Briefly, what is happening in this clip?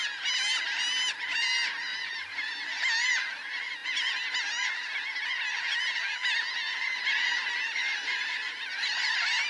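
A large flock of laughing gulls calling close up: a dense, continuous chorus of many overlapping cries.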